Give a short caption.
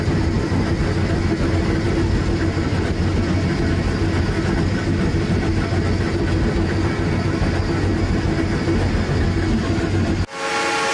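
Cab noise of a Shay geared steam locomotive: a loud, steady mechanical drone with a low hum underneath.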